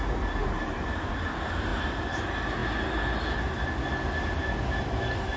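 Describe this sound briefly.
Class 66 diesel locomotive's two-stroke V12 engine running with a steady low rumble at the head of a container freight train, over a steady high-pitched whine.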